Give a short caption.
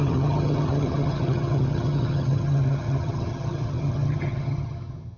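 Train running on its rails, heard from on board. After a cut, a diesel multiple unit runs close past a station platform.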